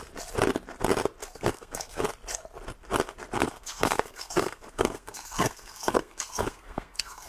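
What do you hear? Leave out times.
Hard clear ice being bitten and chewed close to a lapel microphone.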